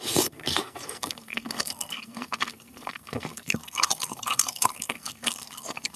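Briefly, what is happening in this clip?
Close-miked wet chewing and mouth sounds of a person eating kimchi stew with pork belly, many small clicks and crackles running on without pause.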